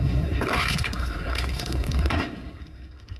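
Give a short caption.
Sealed foil snack packets crushed under a car tyre.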